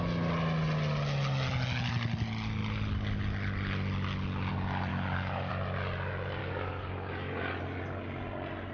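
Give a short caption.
P-51 Mustangs' Packard Merlin V-12 piston engines running loud as the fighters fly past, the engine note falling in pitch as each one passes.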